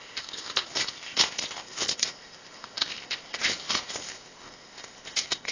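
Plastic DVD keep case and its wrapping being handled: a quick run of sharp clicks, crinkles and tearing sounds over a faint steady hum.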